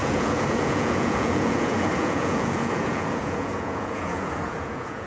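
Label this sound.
vehicle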